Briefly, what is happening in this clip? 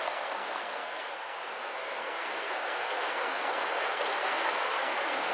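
Flowing water of the Meramec River, a continuous rushing hiss that swells and eases in loudness.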